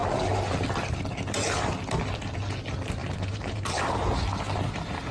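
A spatula stirring and scraping masala-coated chicken pieces around a wide kadai during kosha, the slow dry-frying stage, with the meat sizzling underneath. Separate scraping strokes come every second or two, the loudest about three and a half seconds in.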